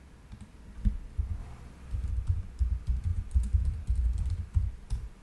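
Typing on a computer keyboard: a quick run of key strikes that starts about half a second in and stops near the end.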